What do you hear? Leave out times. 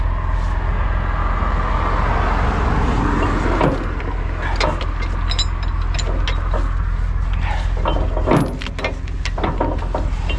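Semi truck under way, a steady low engine and road rumble with scattered clicks and rattles.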